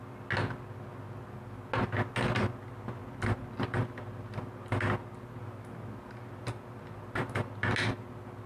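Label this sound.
sewing machine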